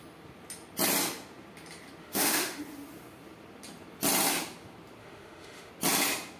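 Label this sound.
impact wrench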